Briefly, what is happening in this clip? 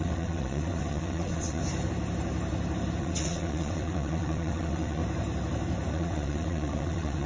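Cummins ISL inline-six turbodiesel of a 2005 New Flyer D35LF transit bus idling steadily, heard from inside the bus, its engine note holding the same pitch throughout.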